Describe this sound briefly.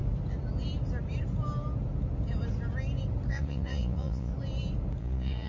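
Steady engine and road rumble heard inside the cab of a moving Kenworth T680 semi truck.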